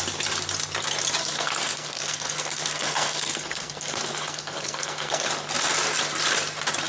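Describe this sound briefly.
Aluminium foil being crumpled and squeezed by hand: a continuous, dense crinkling crackle of many sharp clicks. A steady low hum runs underneath.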